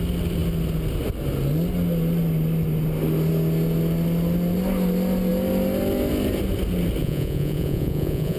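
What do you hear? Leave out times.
1991 Mazda Miata's 1.6-litre four-cylinder engine running hard on track, heard from the open cockpit with wind noise.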